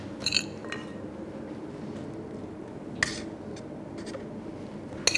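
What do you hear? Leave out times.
A few light metallic clinks and taps: rolled wafer biscuits being pressed upright against the inside wall of a stainless steel adjustable cake ring.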